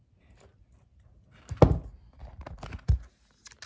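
Two dull thumps about a second apart, with light clicks between them: handling knocks as a toy truck or the camera is moved about on a tabletop.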